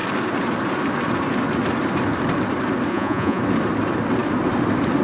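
Footsteps of a large pack of road runners, many feet striking tarmac in a dense, steady clatter.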